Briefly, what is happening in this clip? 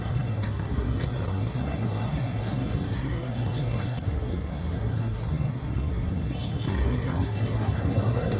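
Street traffic noise, a steady low rumble of passing vehicles.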